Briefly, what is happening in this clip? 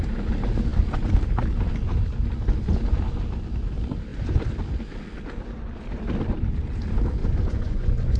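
Specialized Turbo Levo electric mountain bike riding down a rough dirt trail: tyres rumbling over the ground and the bike rattling, with wind buffeting the handlebar camera's microphone.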